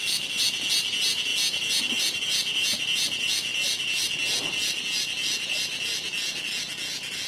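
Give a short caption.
Forest insects calling.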